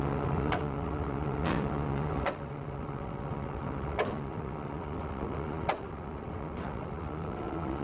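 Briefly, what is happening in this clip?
Heavy diesel engine of a mobile crane running steadily under load as it hoists an overturned concrete pump truck.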